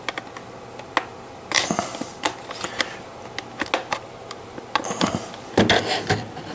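Plastic separator tool prying at the case seam of a DJI RC smart controller: sharp plastic clicks and ticks at irregular intervals, then a denser run of clicks and scraping about five and a half seconds in.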